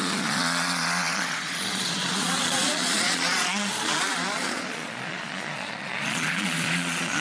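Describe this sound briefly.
Several MX2 motocross bikes racing on a dirt track, their engines revving up and down over and over as the riders accelerate, shift and back off, with more than one bike heard at once.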